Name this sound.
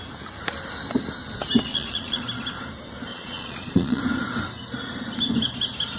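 water splashing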